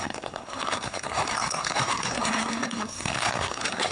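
Frozen blueberries poured from a plastic bag into a glass bowl, clicking and rattling against the glass in a rapid patter, with a denser rush about three seconds in.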